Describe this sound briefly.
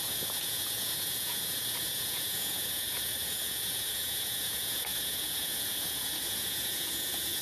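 Steady high-pitched insect chorus, with a few short sharp clicks.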